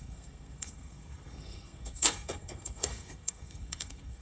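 Mostly near silence with faint small plastic clicks and taps, a short cluster of them a little after two seconds in: plastic nail swatch tips being handled and swapped on a swatch stick.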